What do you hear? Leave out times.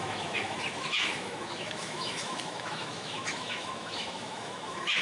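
Babbler calling.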